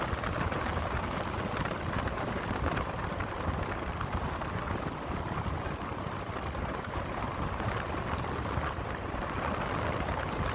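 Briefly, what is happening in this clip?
Tyres of a Toyota Hilux rolling along a gravel road, a steady rush of stones under the tread, mixed with wind on the microphone held outside the moving vehicle.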